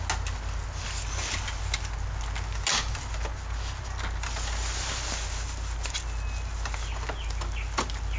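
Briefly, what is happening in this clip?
Metal drive cage and chassis parts of an HP ENVY 23 all-in-one being handled and fitted: scattered clicks and knocks over a steady low hum.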